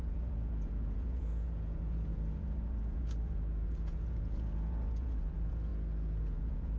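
Fishing boat's engine running steadily with a constant low drone, a few brief knocks in the middle as crab pots are handled at the rail.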